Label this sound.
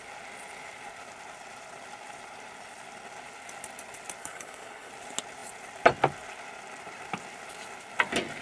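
spice grinder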